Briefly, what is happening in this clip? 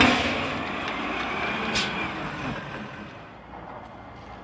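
Automated side-loader garbage truck with its diesel engine running steadily, its hydraulic arm lifting a recycling cart and tipping it into the hopper.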